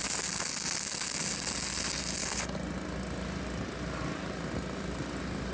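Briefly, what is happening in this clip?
Stick-welding arc of a 6010 electrode at 80 amps running a root pass on a rolled 3-inch schedule 40 pipe.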